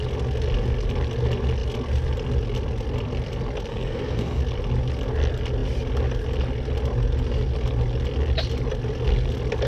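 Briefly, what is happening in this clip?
Steady wind and road rumble from moving along a road.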